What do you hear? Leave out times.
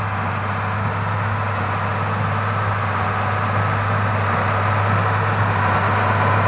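Ford 8830 tractor's six-cylinder diesel engine pulling a New Holland BB940 large square baler while it bales hay, both running steadily.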